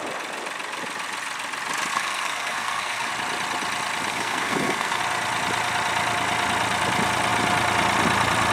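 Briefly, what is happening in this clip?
David Brown tractor engine running steadily under load while pulling a mounted plough, growing louder as it comes near.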